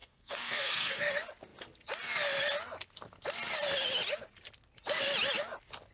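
Cordless battery drill spinning a homemade soil auger into the ground, run in about six bursts of roughly a second each with short pauses between. The motor's whine wavers in pitch as the auger bites into the soil and throws out dirt.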